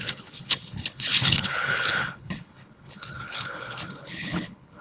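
Pieces of bark and dry leaf litter being handled and shifted by hand: irregular rustling and scraping with scattered light clicks and knocks.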